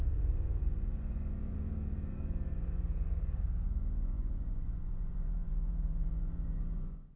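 Low, sustained drone of many steady tones stacked together from an abstract sound-art piece. It fades away about six and a half seconds in.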